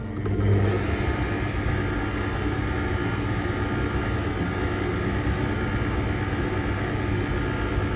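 Electric stand mixer motor running steadily at low speed (speed 2), turning a dough hook through flour and water, after a few clicks as it is switched on. A brief faint beep about three and a half seconds in as the kitchen timer is started.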